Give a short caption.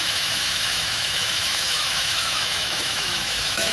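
Cauliflower florets frying in oil in a kadai over a wood fire: a steady sizzle.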